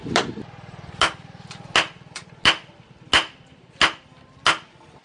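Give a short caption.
Hand hammer striking red-hot chainsaw-bar steel on a steel post anvil while forging a knife blade.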